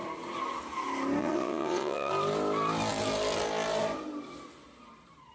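A car engine revving hard while the car's tyres spin and slide on wet pavement. The engine note climbs and drops, is loudest in the middle, and dies away about four seconds in.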